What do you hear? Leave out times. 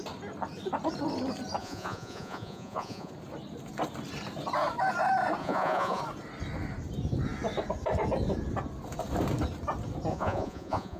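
Aseel roosters clucking and crowing in separate calls spread over about half a minute, with a few short, sharp sounds between the calls.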